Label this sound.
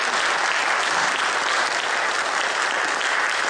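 applause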